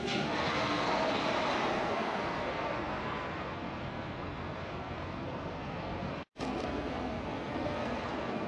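Street traffic: a steady rush of car engine and tyre noise from vehicles passing, loudest a second or two in, broken by a short dropout about two-thirds through.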